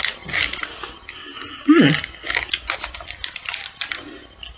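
A person chewing a chocolate-dipped coconut snack bar close to the microphone: a run of small crisp crunches and mouth clicks, with a brief falling 'mm' about two seconds in.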